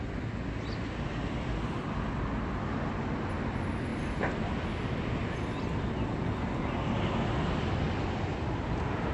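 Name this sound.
traffic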